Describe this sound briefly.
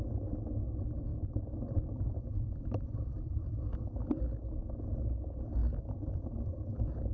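Mountain bike riding fast over a bumpy dirt trail: a steady low rumble of knobby tyres and wind on the microphone, with frequent rattles and clicks from the bike jolting over bumps.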